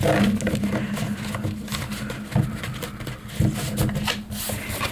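Tarot cards being shuffled by hand: soft rustling of the deck with a few light clicks and taps of cards, over a faint steady hum.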